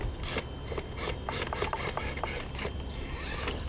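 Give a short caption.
Axial RR10 Bomber rock crawler's Tekin brushless motor and geared drivetrain whining in short throttle bursts as it climbs a wooden ramp, with clicks and knocks of the tyres and chassis on the boards.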